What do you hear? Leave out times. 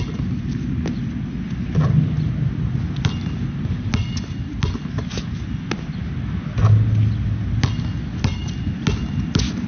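Nike Jordan Hyper Grip 4P basketball bouncing and being shot.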